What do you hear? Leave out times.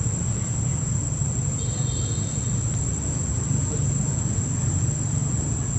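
Steady high-pitched insect drone over a low, even rumble.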